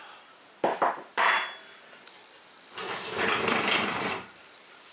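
Two sharp metallic knocks with a short ring about a second in, then about a second and a half of metal scraping and grating as a model steam engine's cast metal bed is shifted and turned on a rusty iron stand.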